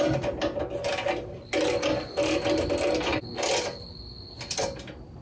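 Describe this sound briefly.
Clicks, taps and small metallic rattles of hand work fastening a license plate light into a new chrome rear bumper.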